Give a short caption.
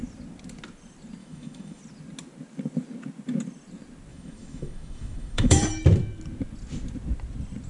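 Handling noise from parts of a Double telepresence robot's wheel hub being worked loose by hand: rubbing and small clicks.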